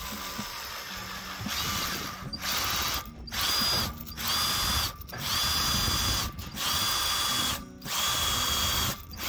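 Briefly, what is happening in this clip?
Makita cordless drill/driver driving a bolt into a Unistrut channel.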